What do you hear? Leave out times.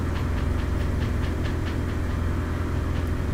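Steady low electrical hum.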